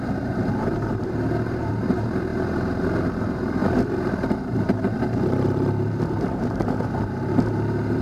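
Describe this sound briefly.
Adventure motorcycle engine running steadily at road speed on a gravel track, heard from the bike-mounted camera.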